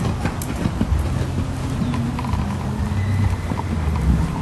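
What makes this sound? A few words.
horse hooves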